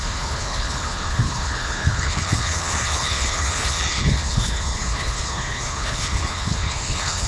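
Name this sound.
hair clippers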